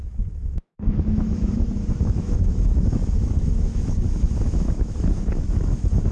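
Wind noise on the microphone, a split second of silence at a cut about a second in, then loud, steady wind buffeting the microphone of a jet boat running at speed, with the boat's engine and rushing spray underneath.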